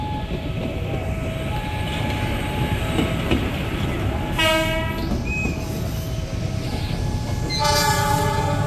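Indonesian railway train running with a steady low rumble, sounding two short horn blasts, one about five seconds in and a slightly longer one near eight seconds.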